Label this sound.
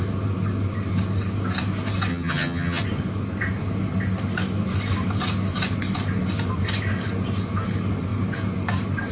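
chocolate shaving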